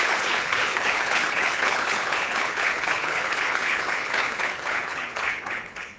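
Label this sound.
applause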